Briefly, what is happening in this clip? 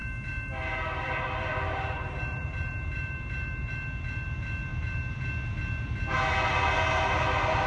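Canadian National freight locomotive air horn blowing four blasts over the rumble of the approaching train.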